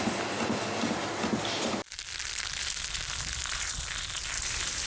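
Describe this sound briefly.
Minced mutton kebabs on skewers sizzling and crackling over charcoal.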